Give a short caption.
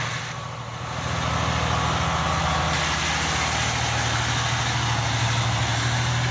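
Detroit Diesel Series 60 14.0-litre inline-six turbo diesel of a Freightliner Columbia semi tractor running while the truck is driven, its note rising and falling.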